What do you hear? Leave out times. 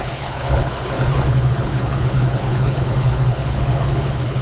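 Twin outboard motors running steadily as the boat moves along, a constant low drone mixed with the rush of the wake water.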